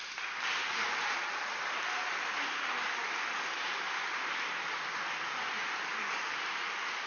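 Audience applauding at the end of an aria, the clapping rising within about a second of the last note and then holding steady.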